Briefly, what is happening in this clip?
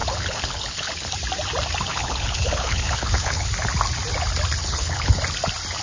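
Garden fountain: a jet of water spraying up from a gourd-shaped spout and falling back into the basin, a steady splashing trickle.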